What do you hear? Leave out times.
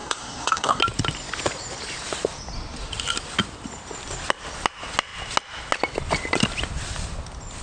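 Bushcraft knife batoned through a small piece of wood with a wooden baton to split it: sharp wooden knocks in three quick runs of strikes, with short pauses between.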